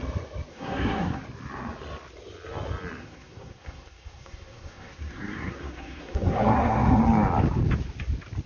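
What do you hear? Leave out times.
A herd of zebu cattle mooing, many animals calling over one another in long, loud moos, one after another with only short gaps.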